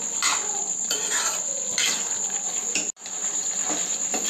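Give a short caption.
Steel spatula stirring and clinking against a steel kadhai of potato and bean curry, in sharp irregular clicks, over a steady high chirping of crickets.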